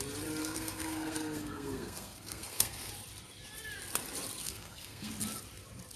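A cow mooing once, faintly, in one drawn-out call of about two seconds that rises slightly and falls away. Two sharp clicks follow a second or two later.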